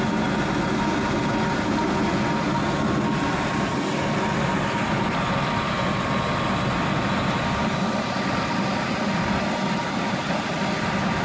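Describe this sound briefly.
Engine and pump of a 6-inch cutter suction mud dredger running steadily, with a constant rush of mud slurry.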